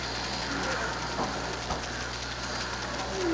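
Steady low electrical hum and hiss from a webcam microphone, with a couple of faint light taps in the middle. Just before the end a person starts humming a low, slightly falling note.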